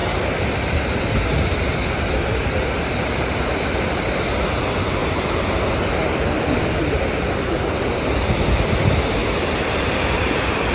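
Steady rush of the 9/11 Memorial reflecting pool's waterfall, water pouring down the pool's walls into the basin.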